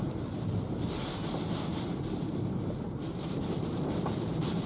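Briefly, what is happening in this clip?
Heavy typhoon rain and gusting wind beating on a moving car, over a steady low rumble of the car on the flooded road. The hiss of the rain swells and fades in irregular gusts.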